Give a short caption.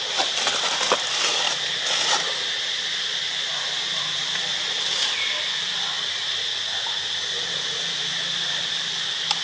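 Steady, high-pitched insect drone, with a few faint clicks.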